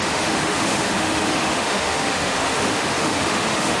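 Kitchen tap running steadily into a stainless steel pot of water in a sink, with hands rinsing under the stream at first.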